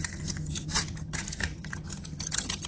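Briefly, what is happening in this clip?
Foil wrapper of a Pokémon Darkness Ablaze booster pack being torn open and crinkled by hand: a run of small crackles.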